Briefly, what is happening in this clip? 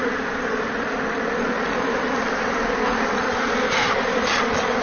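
A swarm of honeybees buzzing steadily around their opened wild nest.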